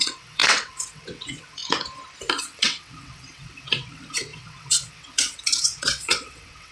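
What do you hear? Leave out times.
Plastic Blu-ray cases and a cardboard slipcover being handled: irregular clicks, taps and light rustling.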